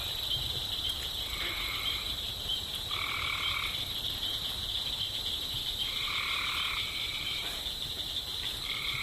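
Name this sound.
frog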